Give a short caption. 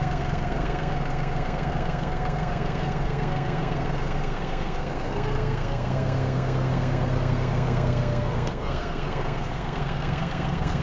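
John Deere 5055E tractor's three-cylinder diesel engine running loud and close, its pitch rising and falling again and again as the loader and grapple bucket push against a tree.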